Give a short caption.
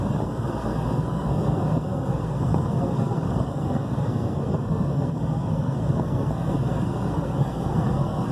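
Steady road and engine noise heard from inside a car's cabin as it drives along a rough, patched and potholed asphalt road.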